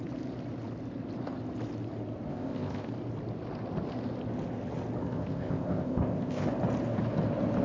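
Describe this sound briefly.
A center-console boat's Mercury outboard engines running at speed, with the hull hissing through the water and wind buffeting the microphone.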